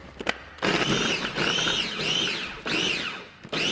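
Electric mini food chopper pulsed about five times, its motor whirring up and dropping back with each press as it chops red onion fine. The first pulse comes about a second in, after a click.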